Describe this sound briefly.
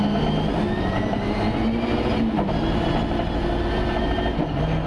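Rally car engine heard from inside the stripped cabin under hard driving.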